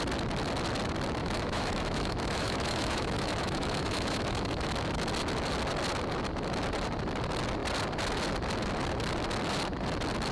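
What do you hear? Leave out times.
Loud, steady wind noise on the microphone of a camera on a moving motorcycle, with the motorcycle's engine running under it.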